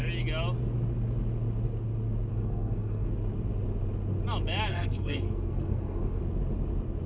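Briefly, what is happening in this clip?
Honda Civic Si's four-cylinder engine at wide-open throttle, heard from inside the cabin, revving up through the gears with three quick shifts where the revs fall sharply. These are flat shifts with the pedal held down, the ECU cutting the fuel injectors through each shift.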